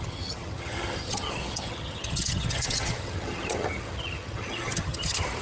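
Scattered light metallic clicks and clinks from pliers and small metal parts handled at a truck's front steering knuckle, thickest about two and a half to three seconds in.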